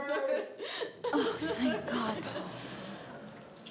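Wordless human vocal sounds: several short, pitched, emotional vocalisations packed into the first two and a half seconds, then quieter.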